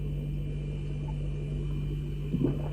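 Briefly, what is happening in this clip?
A man drinking beer from a glass, almost silent over a steady low hum.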